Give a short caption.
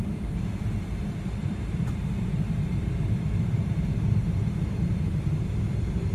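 GE90-115B turbofan of a Boeing 777-300ER heard from inside the cabin.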